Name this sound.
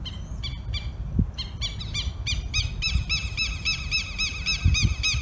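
bird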